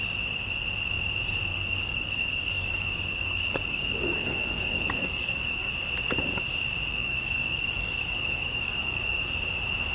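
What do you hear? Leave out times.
Steady chorus of night insects, a continuous high shrill trill that does not break. A low hum sits underneath, and there are a few faint clicks.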